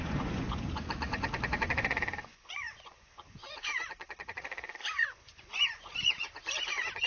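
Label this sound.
birds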